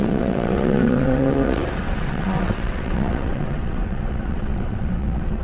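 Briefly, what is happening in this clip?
BMW F80 M3 Competition's twin-turbo straight-six, tuned to about 470 hp, pulling through the gears.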